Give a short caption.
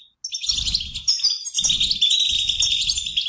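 A mixed group of European goldfinches, males and females, twittering together in quick high chirps and trills, like a flock in flight.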